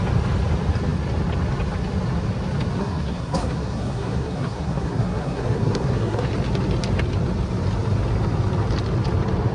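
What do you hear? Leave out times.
Automatic tunnel car wash heard from inside the car: water spraying and cloth brushes scrubbing over the windshield and body in a steady rush with a deep rumble. A few light knocks come through here and there.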